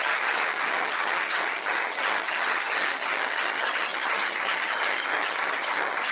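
A roomful of people applauding: steady, sustained clapping from a seated audience.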